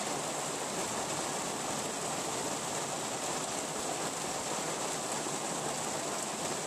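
Heavy hail falling in a dense, steady downpour: an even, unbroken rush of noise with no let-up.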